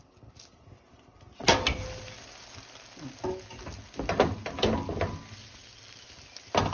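A moringa-leaf egg omelette turned over into a hot, oiled non-stick pan about one and a half seconds in: it starts sizzling suddenly and loudly and keeps sizzling as the second side fries. A few knocks and scrapes sound over the sizzle, twice in the middle and once near the end.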